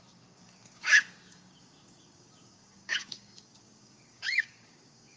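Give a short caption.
Large black dog barking repeatedly.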